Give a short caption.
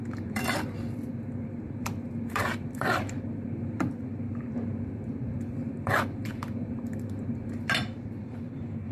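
A metal spoon clinking and knocking against a steel pan of berry sauce, about nine irregular strikes, over a steady low hum.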